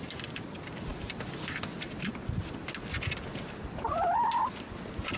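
Hens: one drawn-out call lasting under a second, about three and a half seconds in, among scattered sharp clicks.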